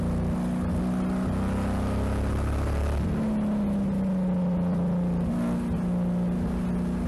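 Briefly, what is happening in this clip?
A 2007 Corvette C6 Z06's 7.0-litre V8 heard from inside the cabin, driven at part throttle on a warm-up lap, its pitch rising and falling with throttle lifts and gear changes.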